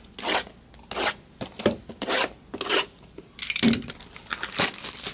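A sealed Bowman Chrome trading-card box being opened, with its wrapping rasped and torn in a run of short strokes. The strokes grow denser about three and a half seconds in.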